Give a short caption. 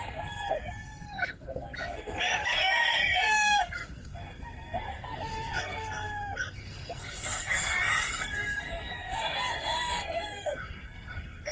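Game roosters crowing, several at once and overlapping.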